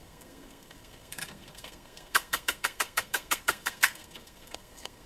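Male cockatiel making kissing sounds that mimic a person's: after a single softer one, a quick run of about a dozen sharp kissing clicks comes at about seven a second, then a few faint ones near the end.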